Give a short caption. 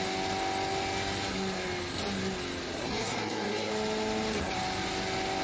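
The 1972 Winkelmann Formula Ford's four-cylinder Ford engine heard onboard at high revs, its pitch climbing steadily as the car pulls through the gears and dropping back at each gear change or lift.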